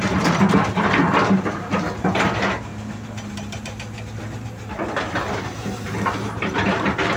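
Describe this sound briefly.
Diesel engines of heavy tracked earthmoving machines running steadily, with repeated bursts of metallic clanking and squealing from the machines at work.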